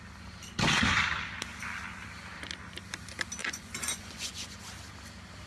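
A single loud gunshot about half a second in, echoing briefly in the range hall, followed by a few light metallic clicks of revolver parts being handled.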